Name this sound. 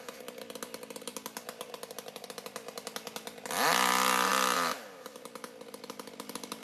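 chainsaw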